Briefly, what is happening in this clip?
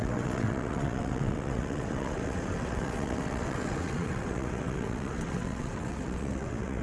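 Airbus A220-300 jet engines (Pratt & Whitney PW1500G geared turbofans) running steadily as the airliner moves on the runway.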